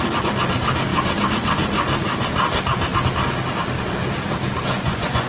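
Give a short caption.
Red watercolour pencil rubbing on paper in quick back-and-forth strokes, colouring in a small area.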